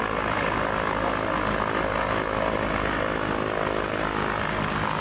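A diesel engine driving the air propeller of a home-built pusher-propeller boat, running with a steady propeller drone and getting slightly quieter.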